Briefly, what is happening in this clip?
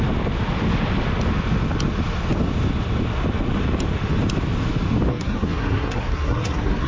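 Wind noise on the microphone over the steady hum and road noise of a vehicle travelling along a road at an even pace, with a faint steady tone through it.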